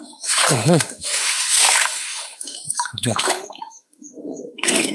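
A mesh crayfish cage trap being lowered into shallow water: a string of splashes and sloshing as the netting goes under, with one longer rush of water about one and a half seconds in.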